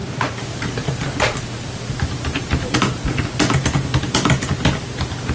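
Typing on a computer keyboard: scattered key clicks, sparse at first and coming more often in the second half.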